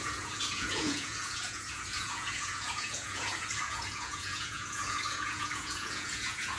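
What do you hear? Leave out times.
Steady faint hiss of background noise.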